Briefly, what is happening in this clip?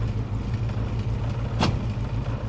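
Exhaust of a 1992 Rover Mini 1000's A-series engine, fitted with a long-centre-branch manifold, a 45 mm catless pipe and a large-bore Peco single-box silencer. It idles steadily.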